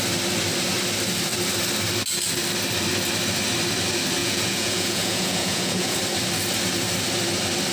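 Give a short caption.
Metal kebab skewers clinking against a wire grill rack over a gas burner, a few sharp clinks spread through a steady hum and hiss.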